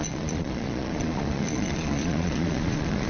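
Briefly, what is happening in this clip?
Diesel locomotive heard from its own cab window while running along the line: the engine works steadily under power, with wheel clicks over the rail joints and rushing air.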